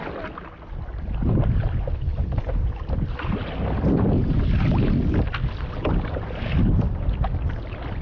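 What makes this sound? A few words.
paddle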